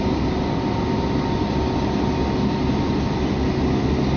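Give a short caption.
Diesel trains idling at station platforms: a steady engine drone with a constant hum.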